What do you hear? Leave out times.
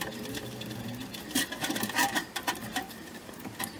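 Irregular light clicks, taps and scrapes of hands working metal pipe fittings on a water heater.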